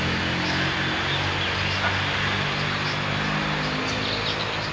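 Outdoor background: a distant engine's steady low hum, with faint chirping of birds or insects over a light hiss.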